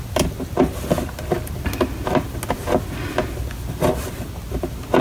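Small screws being started by hand and turned with a Phillips screwdriver into the metal strip of a Cutterpillar Crop paper trimmer: faint, irregular clicks and light scraping of metal and plastic.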